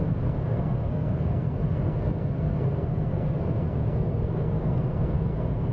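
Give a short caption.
Inside the cabin of a 2018 Mitsubishi Space Star 1.2 held at its top speed of about 180 km/h, its three-cylinder engine drones steadily near 6,000 rpm over wind and wet-road tyre noise.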